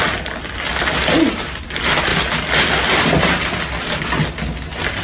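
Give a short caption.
Plastic shipping mailer bag crinkling and rustling as it is opened, with a cardboard shoe box pulled out and handled, giving a few sharp knocks.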